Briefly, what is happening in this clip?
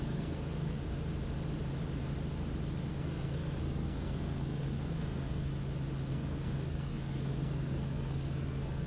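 Helicopter in flight: a loud, unchanging drone of engine and rotor, with a strong low hum and a fainter high whine over a wash of noise.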